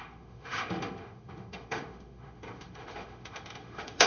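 Sheet-metal dryer front panel being handled and set onto its mounting tabs: light scrapes and rattles of metal against the cabinet, then a sharp metallic knock near the end.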